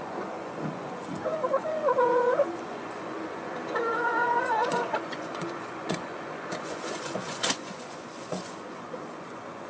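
Hen in a straw nest box giving two drawn-out, wavering calls a couple of seconds apart, with small rustles and clicks in the straw and one sharp click about seven seconds in, over a faint steady hum.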